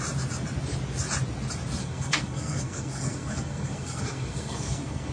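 Marker pen writing on a paper notepad in quick, short scratchy strokes. A faint steady low hum runs underneath.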